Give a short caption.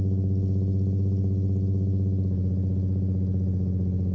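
Nissan 350Z's 3.5-litre VQ35HR V6 on catless test pipes and an ISR single-exit cat-back exhaust, catching from a cold start and settling into a steady fast idle.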